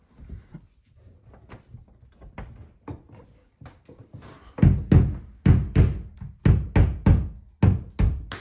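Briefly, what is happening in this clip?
A mallet knocking wall anchors into drilled holes in a wall.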